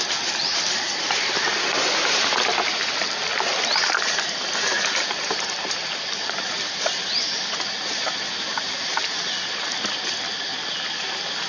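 Outdoor ambience: a steady high hiss with a few short rising chirps and scattered light clicks and rustles.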